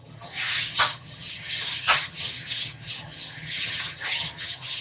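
A chalkboard duster wiping chalk writing off a flexible roll-up blackboard, in repeated rubbing strokes about two a second that stop near the end.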